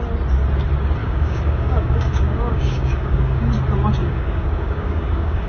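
Low, steady background rumble with faint, muffled voices, and a low hum held through the middle of the stretch; no gunshot sounds here.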